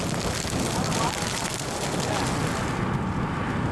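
Burning prairie grass crackling over a steady low wind rumble. About three seconds in the crackling drops away, leaving only the low rumble.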